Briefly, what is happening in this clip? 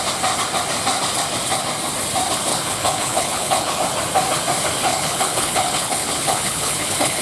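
A saddle-tank steam locomotive approaches hauling a passenger train, with steam hissing over its working beat.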